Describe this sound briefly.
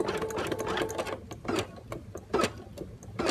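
Brother Innov-is NQ1400E single-needle embroidery machine stitching a basting square on tearaway stabilizer.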